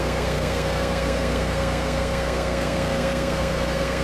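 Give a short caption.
Heavy construction machinery running steadily: a low engine drone with a steady whine over it, unchanging throughout.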